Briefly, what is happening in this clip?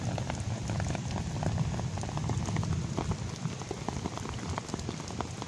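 Light rain falling on wet pavement and puddles: a steady patter of many small drops.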